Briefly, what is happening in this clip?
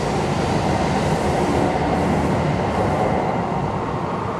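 Sendai Subway Namboku Line 1000 series electric trains running.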